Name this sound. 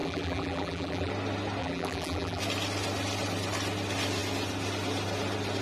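meat grinder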